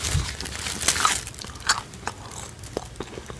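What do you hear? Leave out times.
Close-miked chewing of a mouthful of rice ball in hayashi sauce.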